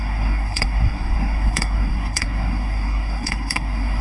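Computer mouse clicking: single sharp clicks about a second apart, then a quick double click, over a steady low hum.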